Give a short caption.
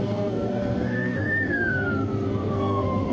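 Vehicle engine running, its pitch rising and falling as it revs.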